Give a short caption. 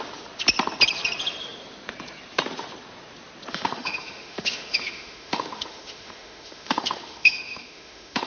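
Tennis rally on a hard court: sharp racket strikes and ball bounces at irregular intervals, with short high-pitched squeaks from players' shoes between them.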